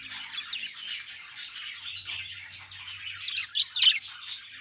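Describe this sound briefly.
A flock of budgerigars chattering: a dense, unbroken stream of high chirps and warbles, with louder squawks standing out now and then.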